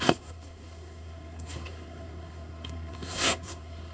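Hands working at a taped cardboard box: three short scrapes and crackles of cardboard and packing tape, over a steady low hum.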